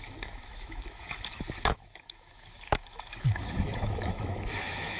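Muffled underwater noise from a diver's camera, with two sharp clicks about a second apart, some low gurgling, and a burst of steady hiss near the end.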